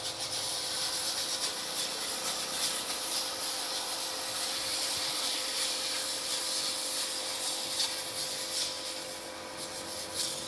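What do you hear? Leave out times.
Electric domestic pressure washer running with a steady motor hum, its high-pressure water jet hissing loudly as it blasts into a piece of cardboard to show that the pressure cuts it.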